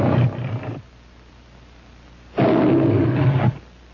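Leo the Lion's recorded roar on the MGM logo soundtrack. One roar tails off about a second in, and a second full roar follows past the halfway mark, ending shortly before the end.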